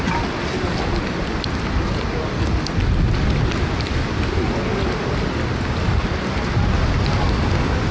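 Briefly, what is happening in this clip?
Wind rumbling on the microphone over water lapping and splashing in a swimming pool as uniformed swimmers tread water.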